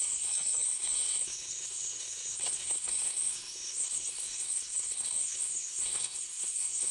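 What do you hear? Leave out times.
Angle grinder fitted with a buffing pad polishing an aluminium Yamaha RX100 engine case cover: a high motor whine that wavers as the pad is pressed against the metal.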